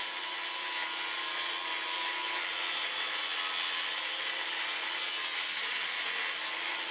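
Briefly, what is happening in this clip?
Angle grinder cutting through the square steel tubing of a shipping-crate cage: a steady, loud grinding hiss over the motor's whine.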